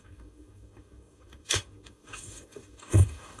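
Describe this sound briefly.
Three sharp clicks with a few faint ticks between them: a small metal tool working at the plastic mode-switch retaining cap of a Makita HR2450 rotary hammer to pry it loose.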